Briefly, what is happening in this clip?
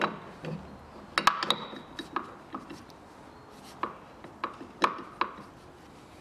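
Irregular metallic clinks and knocks of tools and parts being handled as an engine-mount bracket is fitted in a car's engine bay.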